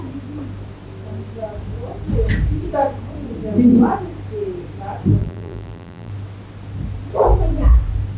Soundscapes > Indoors
AMBHome Muffled Murmurs Through The Wall With Footsteps In an Apartment DASL SHORT
Next-door neighbors through the wall have a celebration with conversation and kids running around. Short Version. Recorded on Zoom M4 internal XY and was processed in iZotope RX.
Apartment, Murmurs, RoomTone, Ambiance, Muffled, Footsteps